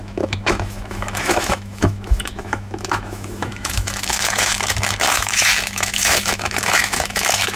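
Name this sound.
foil wrapper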